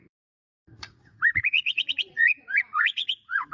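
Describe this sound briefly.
White-rumped shama (murai batu) singing loudly in phrases of rapid, sliding whistled notes.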